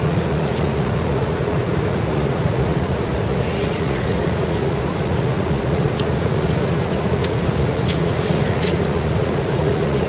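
Steady riverside background noise: a constant hiss with a low, even hum, and a few faint sharp clicks about seven and a half and eight and a half seconds in.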